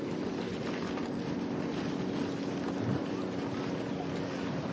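Dog sled gliding over packed snow: a steady rushing from the runners, with wind buffeting the microphone and a steady low hum underneath.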